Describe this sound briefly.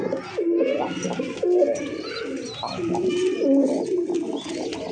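Domestic pigeons cooing, a cock courting a hen, many low wavering coos overlapping one another.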